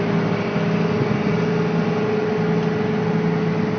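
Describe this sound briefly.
The motor of a field harvesting machine with a conveyor belt, running at a steady, even hum.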